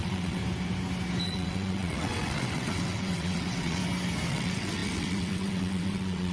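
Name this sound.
shredder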